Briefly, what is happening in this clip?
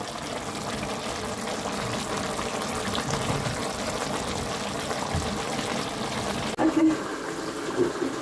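Chicken stew simmering in a pot, a steady low bubbling and sizzling.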